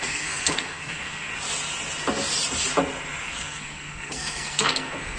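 Light clicks of a carrom striker and coins on a powdered wooden carrom board: a few scattered taps, then a sharper pair of clicks near the end, the second the loudest.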